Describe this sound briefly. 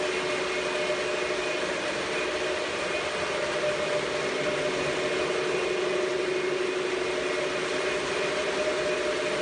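A steady mechanical hum with a few steady tones over a loud, even noise, like an engine or motor running without change.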